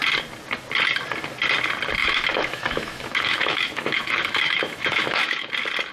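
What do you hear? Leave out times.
Screwdriver turning a clockwise-undoing screw out of the centre of a vacuum floor head's drive cog: a run of quick rasping, ratchet-like clicks.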